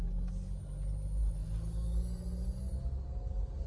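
Nissan Grand Livina's 1.8-litre four-cylinder engine and road rumble heard from inside the cabin while driving, the engine note rising slightly as the car pulls.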